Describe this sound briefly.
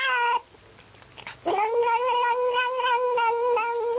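Tabby cat making long, drawn-out humming "nam-nam" vocalizations while eagerly licking at the tip of a small bottle.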